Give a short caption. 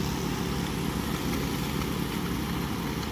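Engines of walk-behind power trowels (helicopter trowels) running steadily as their blades float fresh concrete.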